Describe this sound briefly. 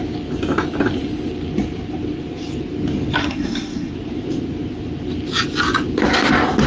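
Grey plastic model-kit parts being handled and laid down on a cutting mat.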